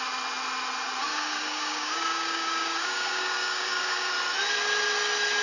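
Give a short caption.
KitchenAid tilt-head stand mixer running, its wire whisk beating egg whites in a steel bowl toward soft peaks.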